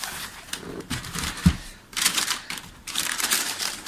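Thin white wrapping inside a sneaker box being rustled and pulled aside by hand, in several irregular crinkling bursts.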